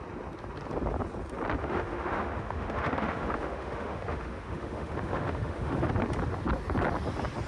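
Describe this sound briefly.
Wind buffeting the microphone of a moving electric scooter, rising and falling in gusts, over rumble from its tyres on the road.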